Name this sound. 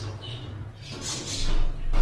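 water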